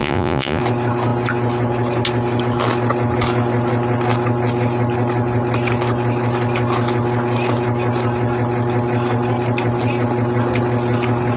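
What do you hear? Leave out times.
Close-up eating sounds: french fries being chewed, with scattered small sharp mouth clicks and smacks. A steady low hum runs underneath.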